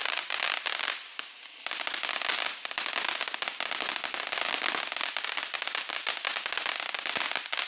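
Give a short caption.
Ground fountain firework spraying with a steady hiss.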